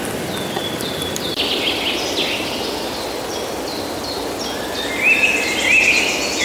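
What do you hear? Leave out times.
Forest songbirds singing.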